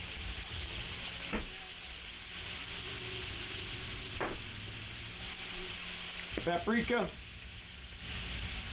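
Shrimp and sugar snap peas stir-frying in a hot skillet: a steady sizzle that grows louder just after the start as soy sauce hits the pan, with a few sharp ticks. The sizzle drops away near the end.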